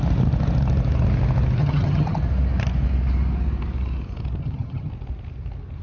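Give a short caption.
Low engine rumble of road vehicles passing nearby, with tyre hiss.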